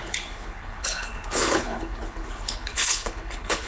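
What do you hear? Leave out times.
Noodles being slurped and eaten, with chopsticks clicking against glass and ceramic bowls.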